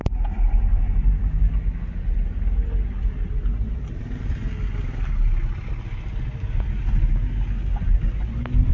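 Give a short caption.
Inside a moving small Toyota car: steady low engine and road rumble, the engine note rising and falling as the car pulls along.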